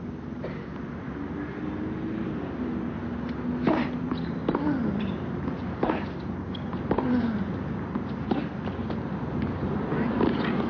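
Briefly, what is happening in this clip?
Tennis rally on an outdoor hard court.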